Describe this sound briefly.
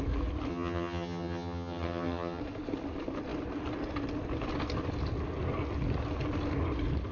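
2019 Trek Roscoe 8 hardtail mountain bike rolling fast down a dirt trail: a steady drone from the tyres and coasting drivetrain, with low wind rumble on the chest-mounted camera and scattered rattles and ticks as the bike goes over bumps.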